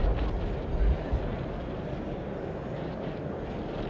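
Steady crowd din of a busy convention hall: many voices talking at once, blurred into an even roar with no single voice standing out.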